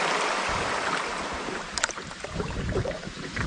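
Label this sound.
stream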